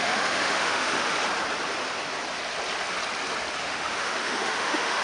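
Water rushing and churning past the stern of a sailing catamaran under way, a steady hiss.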